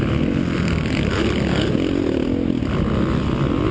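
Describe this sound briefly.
Motocross dirt bike engine revving up and down as it is ridden hard, heard through a helmet-mounted GoPro.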